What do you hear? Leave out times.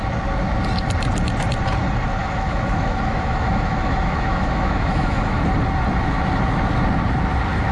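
Steady drone of a vehicle engine running at constant speed over a low rumble.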